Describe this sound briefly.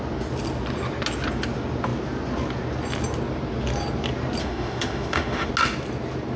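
Metal spoon clinking and tapping against the dessert cup and topping containers as dry cereal and cookie crumbs are scooped on, with short rustles of the dry pieces early on and scattered clicks.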